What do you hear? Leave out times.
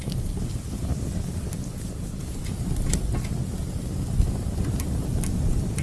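Fireplace fire burning: a steady low rumble of flames with scattered crackles and pops.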